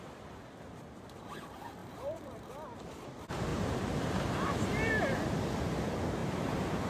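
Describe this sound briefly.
Surf breaking and washing up the beach, with wind on the microphone.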